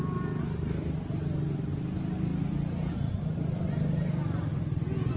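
Steady low rumble of a running engine, with faint indistinct voices.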